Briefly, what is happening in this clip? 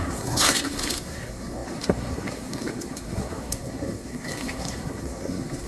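Thick fig jam dripping and slopping as it is emptied from one cooking cauldron into another, faint, with a few sharp clicks scattered through it.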